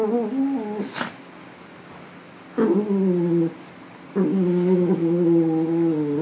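A dog making long, drawn-out play-growls, three of them: one about a second long at the start, a shorter one about three seconds in, and a longer one of nearly three seconds near the end. A brief click comes just after the first.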